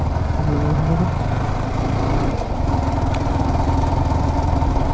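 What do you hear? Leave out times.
Yamaha R15 V4's single-cylinder 155 cc engine running steadily, picked up by the rider's helmet-mounted mic.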